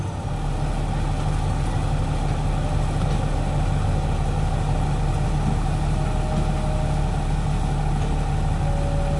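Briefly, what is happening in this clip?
Heavy diesel engines of a bogged Komatsu D85ESS bulldozer and the Sany SY215C excavator recovering it, running steadily.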